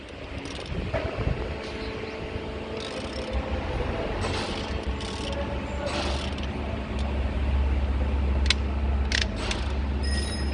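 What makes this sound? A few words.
socket wrench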